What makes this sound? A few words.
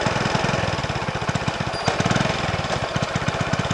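vehicle engine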